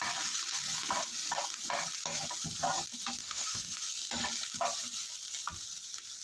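Sliced onion, coconut pieces, garlic and cumin frying in coconut oil in a nonstick pan, with a steady sizzle. A metal spoon stirs and scrapes through them, about two strokes a second.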